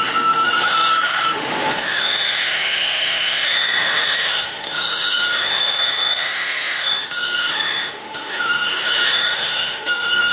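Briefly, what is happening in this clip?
Steel axe head being ground on a motor-driven grinding wheel: a harsh, high-pitched grinding, broken by several short pauses as the head is lifted off the wheel.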